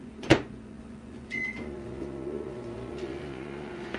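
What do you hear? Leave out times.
Microwave oven running with a steady hum.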